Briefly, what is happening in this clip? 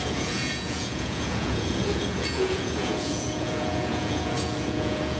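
Covered hopper cars of a freight train rolling past at steady speed: a continuous rumble and clatter of steel wheels on the rail, with thin wheel squeals that come and go.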